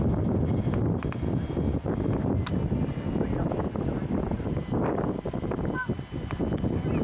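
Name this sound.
wind noise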